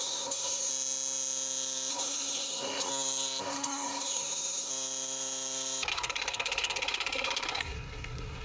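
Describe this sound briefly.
Scroll saw running and cutting through hardboard: a steady motor hum under the rasp of the blade.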